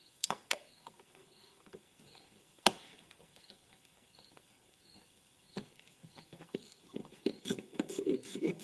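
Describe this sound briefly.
Hand work on an engine's plastic air-intake parts: separate sharp clicks and knocks as rubber hoses are pulled off their fittings.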